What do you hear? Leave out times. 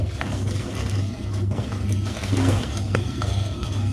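Wire whisk stirring thick cake batter in a bowl: a faint, irregular mixing sound with occasional light clicks of the whisk against the bowl, over a steady low hum.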